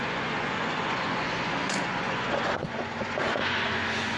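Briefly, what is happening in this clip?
A steady rushing noise with a low hum runs throughout.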